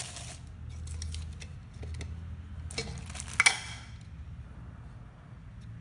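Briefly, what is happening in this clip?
Hard plastic parts of a mini chopper (whisk attachment, lid and clear bowl) clattering and knocking together as they are handled.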